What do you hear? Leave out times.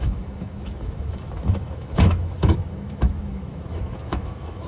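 Kitchen knife being forced through the hard rind of an acorn squash to cut it in half, with scattered knocks and cracks as the squash and blade bump against a plastic cutting board.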